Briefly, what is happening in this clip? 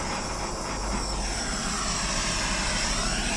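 Handheld butane torch flame hissing steadily as it is swept over wet acrylic pour paint to raise silicone cells, its tone wavering as the nozzle moves.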